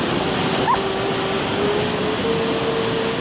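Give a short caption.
Ocean surf breaking on a sandy beach.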